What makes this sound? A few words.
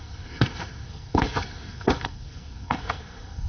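footsteps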